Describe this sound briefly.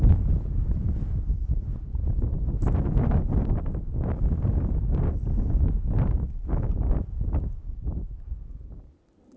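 Wind buffeting the camera's microphone.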